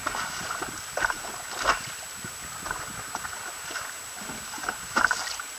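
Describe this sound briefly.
Small waves slapping and knocking irregularly against the tube of a rigid inflatable boat drifting on a choppy sea, under a thin steady high-pitched whine.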